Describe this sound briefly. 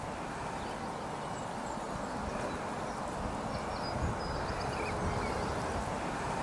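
Wind blowing and rumbling on the microphone, a steady noise, with a few faint high chirps now and then.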